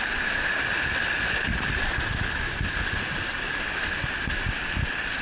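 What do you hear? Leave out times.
Shallow river rapids rushing steadily over rock ledges, with scattered knocks and thumps.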